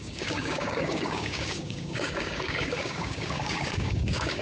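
Water sloshing and trickling, with a few light knocks.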